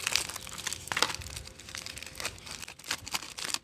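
Aluminium foil wrapping being unfolded by hand, crinkling in an irregular run of crackles.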